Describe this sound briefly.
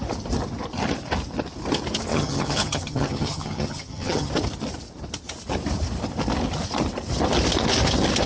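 Strong, gusty wind buffeting the fabric walls of a portable ice-fishing shelter, with irregular flapping and knocking over a heavy rumble of wind on a cell phone's microphone.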